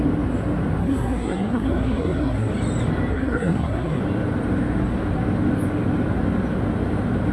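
Steady low background rumble with a faint constant hum, like distant traffic, and a couple of faint high chirps about two and a half seconds in.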